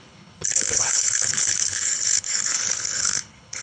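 A loud, dense rustling and crackling noise starting about half a second in and lasting close to three seconds, then dropping away.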